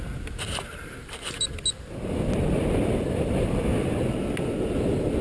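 Wind buffeting an outdoor camera microphone: a low rumble that eases briefly and then comes back stronger about one and a half seconds in, with a few faint clicks.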